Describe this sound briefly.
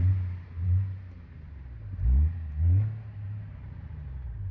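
BMW X5 3.0d's straight-six diesel engine being revved over and over while parked.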